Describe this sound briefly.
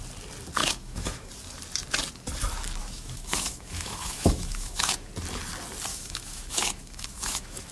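Gloved hands kneading a sticky, shaggy potato-and-flour yeast dough: irregular squishing and tearing sounds as the dough is squeezed and pulled apart.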